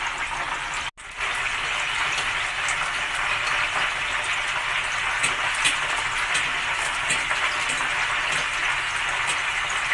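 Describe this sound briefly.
Whole bakoko fish deep-frying in hot oil in a frying pan.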